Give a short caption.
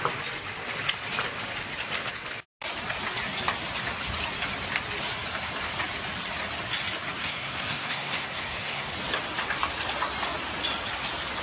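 Volcanic lapilli and ash falling like hail: a dense, steady pattering of small stones on roofs, pots and paving.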